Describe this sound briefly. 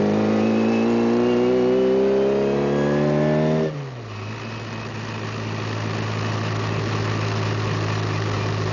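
A tuned Mini's four-cylinder engine running hard under racing load, heard from inside the car.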